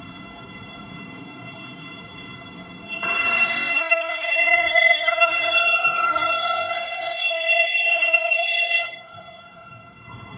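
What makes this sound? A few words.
train horn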